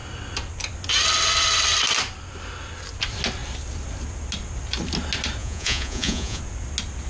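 Cordless ratchet runs a timing-chain guide bolt in with a steady motor whine for about a second, ending in a few clicks as it snugs down. Scattered light metal clicks and taps follow.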